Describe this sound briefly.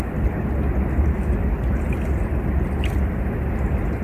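Steady low outdoor rumble of riverside ambience.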